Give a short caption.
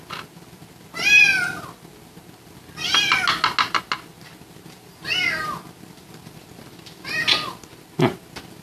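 A young kitten, about three or four weeks old, fussing with repeated high meows.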